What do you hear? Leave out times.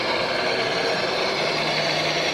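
Radio-controlled model trucks driving, with a steady even drone over the din of a busy exhibition hall.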